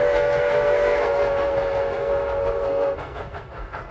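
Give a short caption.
Train whistle sounding a chord of several notes in long held blasts.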